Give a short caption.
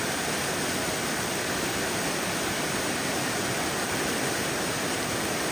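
Steady, unbroken rush of a river's white-water rapids and a waterfall.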